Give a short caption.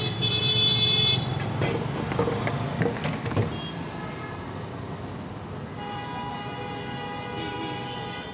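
Street traffic.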